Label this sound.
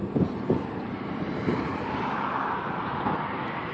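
traffic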